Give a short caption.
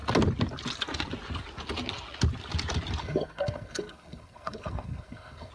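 Water slapping and gurgling against a plastic kayak's hull, with scattered knocks and clunks on the hull.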